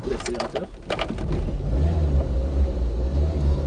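The 1984 Renault 18's 1397 cc Cléon-Fonte cast-iron four-cylinder engine running with a steady low hum. A few light knocks and clicks come before it, in the first second or so.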